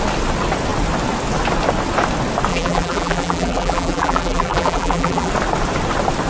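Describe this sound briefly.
Steady rain on window glass: an even wash of rain with many small, sharp drop ticks scattered throughout.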